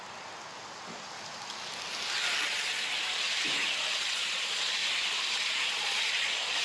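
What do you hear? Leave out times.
HO-scale model passenger train, with Amtrak Superliner cars, rolling along sectional track, its wheels giving a steady rolling hiss and rumble.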